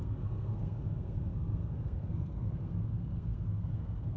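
Steady road and engine noise inside a car's cabin while it drives on a highway: a low, even rumble with no distinct events.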